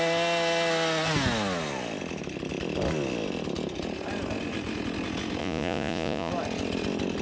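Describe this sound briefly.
Two-stroke chainsaw cutting through logs at full throttle. The engine note drops as the throttle is released and rises again for the next cut.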